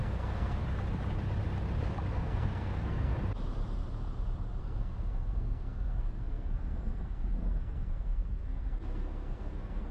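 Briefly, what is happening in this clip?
SUV driving slowly on an unpaved gravel and dirt track: steady tyre and road noise with engine rumble and wind on the microphone.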